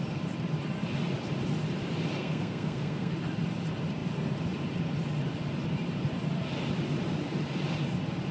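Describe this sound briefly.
Inside the cabin of a BMW 735i (E65) at about 240–250 km/h, near its top speed: its 3.6-litre V8 running steadily at around 6,000 rpm, mixed with wind and tyre noise, the speed slowly creeping up.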